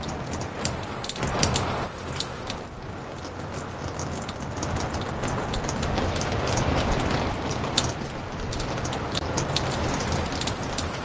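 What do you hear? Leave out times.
Raindrops falling on a porch, many recordings layered into a dense patter of individual drop ticks over a steady rain hiss, placed around the listener in 3D sound.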